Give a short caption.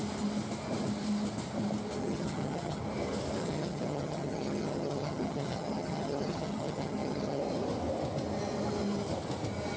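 An intermodal container freight train passes through a station without stopping.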